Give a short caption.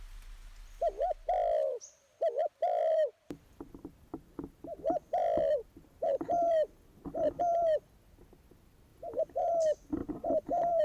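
Dove cooing.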